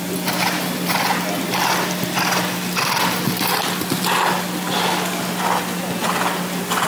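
A horse's hoofbeats in a steady, regular rhythm, about one beat every two-thirds of a second, loudest around the middle, over a steady low hum.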